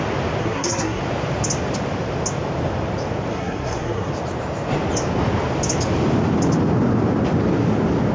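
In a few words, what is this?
surf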